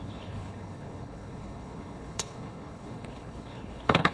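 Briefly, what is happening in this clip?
Hand pruning shears snipping through tomato stems.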